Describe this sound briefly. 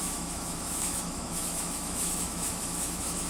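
Steady mechanical hum and rush of air from running equipment, with faint crinkling of a plastic bag being handled.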